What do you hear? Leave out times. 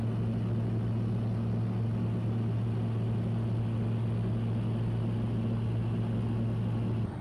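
Steady engine and propeller drone of a propeller aircraft in flight, heard inside its cabin, with a strong low hum.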